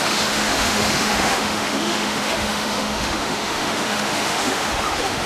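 Shallow sea water lapping and splashing at a pebbly shoreline, stirred by a small child moving about in it. A faint steady low hum sits under it and stops about four and a half seconds in.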